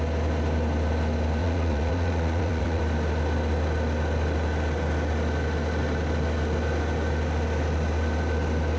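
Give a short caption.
JCB Vibromax road roller's diesel engine running with a steady low drone.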